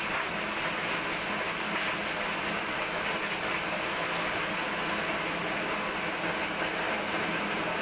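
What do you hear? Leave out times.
Electric plastic-recycling machinery running steadily: a constant mechanical drone with no pauses.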